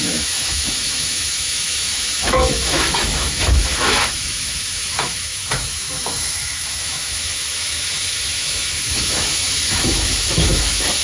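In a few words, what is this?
compressed air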